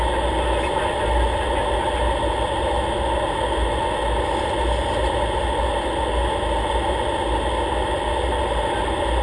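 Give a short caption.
Aircraft engine running steadily in flight, a constant even drone with a low rumble underneath.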